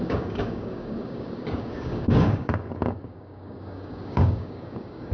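Kitchen clatter from handling a metal baking pan: a few sharp knocks, the loudest about two seconds in, two lighter ones just after it, and another strong knock about four seconds in.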